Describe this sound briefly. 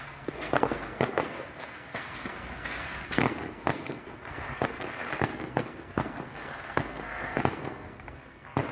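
Fireworks going off without a break.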